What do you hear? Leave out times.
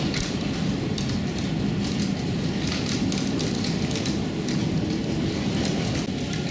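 Heavy rain and hail falling, heard from behind a window: a steady hiss with scattered sharp ticks of hailstones striking.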